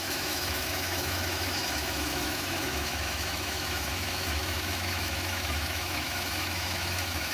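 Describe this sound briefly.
MIVA 250 M metal-cutting band saw: after a single knock.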